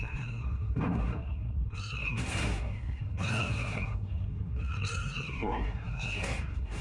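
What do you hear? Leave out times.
Young kittens mewing over and over, thin high calls that rise and fall, often several close together or overlapping.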